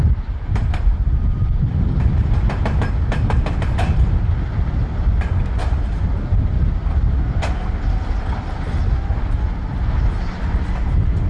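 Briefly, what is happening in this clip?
Heavy quarry machinery running: a wheel loader's diesel engine and the crushing and screening plant make a steady low rumble.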